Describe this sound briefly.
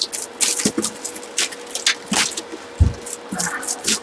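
Plastic bag and wrap crinkling and rustling in irregular bursts, with small clicks, as hands rewrap a batting helmet.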